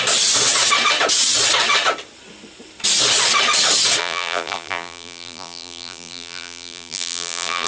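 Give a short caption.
Cheap electric airless paint sprayer running while latex paint is sprayed.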